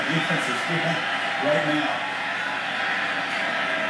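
Steady stadium crowd noise from a college football game, heard through a TV broadcast, with a play-by-play commentator's voice over it in the first couple of seconds.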